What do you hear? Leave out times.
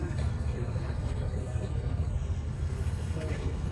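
Steady low rumble under indistinct voices.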